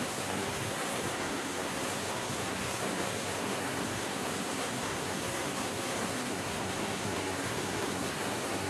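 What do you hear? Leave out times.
Steady roar of a waterfall's rushing water, unbroken throughout, with a steady low hum beneath it.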